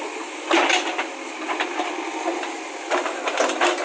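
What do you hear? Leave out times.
JCB 3DX backhoe loader's diesel engine running steadily as the backhoe digs, with several sharp clanks and knocks from the bucket and arm working in stony earth.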